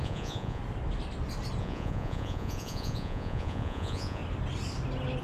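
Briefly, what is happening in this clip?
Small birds chirping repeatedly over a steady low background noise.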